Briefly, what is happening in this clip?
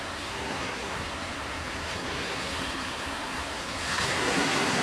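Small waves breaking on a sandy beach, a steady rushing surf.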